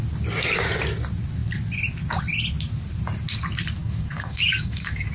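Muscovy ducklings peeping softly a few times while paddling in a shallow bowl of water, over a steady high-pitched background trill.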